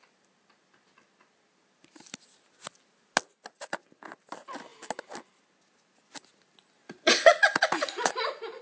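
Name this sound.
person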